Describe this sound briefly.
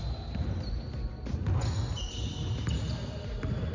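Basketball bouncing on a gym floor, mixed with several short, high-pitched sneaker squeaks.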